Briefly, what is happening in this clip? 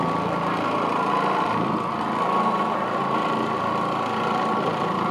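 Oreck Orbiter XL Pro orbital floor machine running steadily, its motor driving a bonnet pad over carpet during bonnet cleaning.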